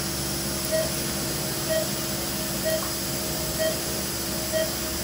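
Operating-room patient monitor sounding its pulse tone: a short, mid-pitched beep about once a second, one with each heartbeat, over a steady low equipment hum.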